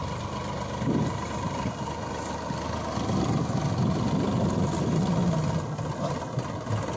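A steady engine sound like a tractor idling, rising and falling a little.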